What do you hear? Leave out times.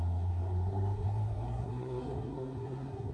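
Suzuki GSX-R600 inline-four engine starting and running at a steady idle.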